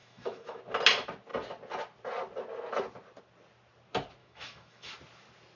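Knocks, scrapes and clatter of a small aluminum angle bracket being handled and set into place against a wooden drawer assembly inside a cabinet. A busy run of them fills the first half, then comes a single sharp click about three and a half seconds in and two softer knocks.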